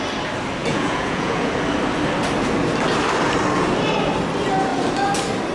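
Classroom din: indistinct children's voices over a steady rumbling noise, with a short sharp clatter about three seconds in and a lighter one near the end.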